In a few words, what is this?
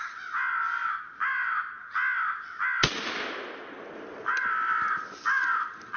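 crow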